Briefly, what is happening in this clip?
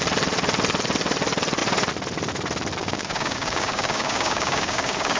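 Steady drone of a helicopter heard from on board.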